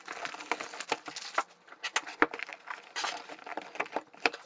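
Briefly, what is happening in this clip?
Plastic shrink-wrap crinkling and tearing as it is pulled off a cardboard product box, with scattered clicks and cardboard rustling and sliding as the outer sleeve comes off.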